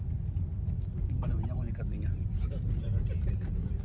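Steady low rumble of a moving car's engine and road noise heard inside the cabin, with passengers' voices talking quietly through the middle of it.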